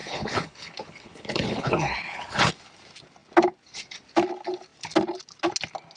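A caver crawling and squeezing through a tight rock passage: the suit and gear scrape and rustle against the rock, followed by a series of short knocks and scrapes as hands and body shift over the stone.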